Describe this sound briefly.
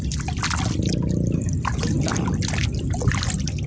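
A hooked fish splashing at the pond surface as it is reeled in: a string of short, irregular splashes and drips of water.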